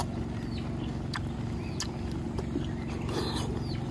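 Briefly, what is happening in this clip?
Eating sounds of cooked June beetles: a dozen or so sharp, irregular clicks and crunches from a metal spoon on the bowls and from chewing the crisp beetle shells.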